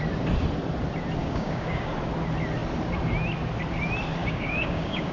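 Birds chirping outdoors: a run of short rising calls starting about a second in, over a steady low hum.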